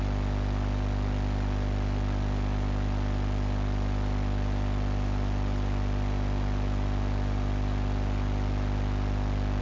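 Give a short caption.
Loud, unchanging electrical buzz: a low hum with many evenly spaced overtones over a steady hiss, as carried on the audio of an FPV goggles' DVR recording from the quad's video link.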